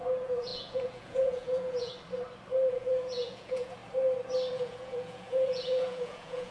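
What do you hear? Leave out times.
Pigeon cooing.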